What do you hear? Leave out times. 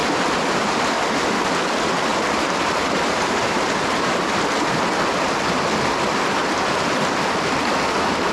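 Fast-flowing stream water rushing over rocks in a steady, unbroken rush.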